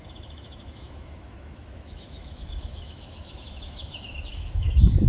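A small songbird singing: a run of high chirps and quick trills. Underneath is a low rumble that swells near the end.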